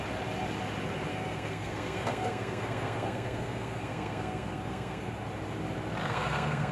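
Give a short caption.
Riverboat engines running at night on the river.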